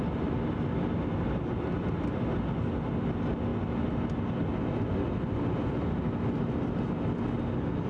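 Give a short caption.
Steady jet engine and airflow noise inside the cabin of an Airbus A320 in flight, with a constant low drone.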